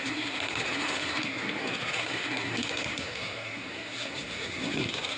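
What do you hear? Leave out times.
FDM 3D printer printing: its stepper motors whir and buzz in a shifting rhythm as the print head moves, over the steady hum of its cooling fans.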